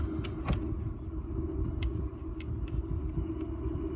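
Scattered light clicks and clinks of parts being handled in an engine bay, the sharpest about a second in, over a steady low rumble.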